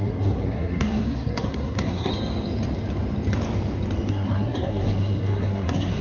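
Badminton rackets striking a shuttlecock during a rally: several sharp hits at uneven intervals over a steady low hum.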